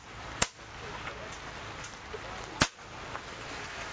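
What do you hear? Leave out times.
Pre-charged pneumatic (PCP) air rifles firing along a benchrest line.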